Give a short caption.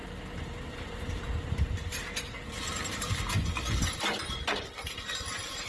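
Isuzu FTR hooklift truck's diesel engine idling steadily.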